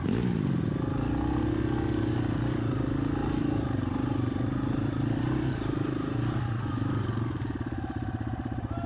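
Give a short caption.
Dirt bike engine running at low speed.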